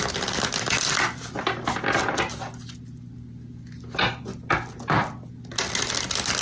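A deck of oracle cards being shuffled by hand: stretches of dense, crackly card rustling, broken by a quiet pause and a few separate sharp taps in the middle.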